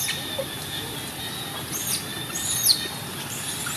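A bird's high chirps, each falling quickly in pitch, four times over a few seconds.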